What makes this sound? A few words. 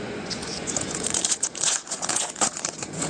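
card wrapper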